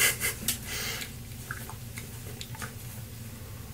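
A person's faint breathing, a few quick breaths in the first second, then only small quiet handling clicks.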